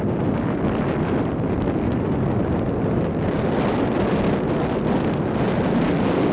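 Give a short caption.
Wind rushing over the microphone aboard a sailing yacht under way.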